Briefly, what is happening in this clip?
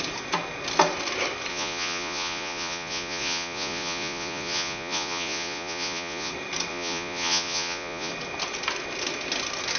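A large moth fluttering inside a glass terrarium, its wings batting against the glass and screen lid in rapid, irregular tapping and rattling with a few louder knocks. A faint steady high whine runs underneath.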